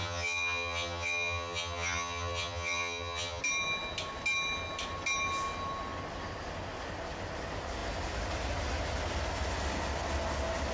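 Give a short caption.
Diesel locomotive's multi-chime air horn sounding three blasts for a grade crossing.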